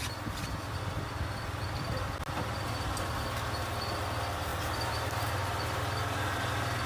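Golf cart driving along, its motor making a steady low drone.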